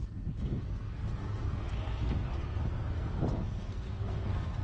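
A 1999 John Deere 4200 compact tractor's 1.2-litre three-cylinder diesel engine running steadily, heard close up from the rear of the tractor.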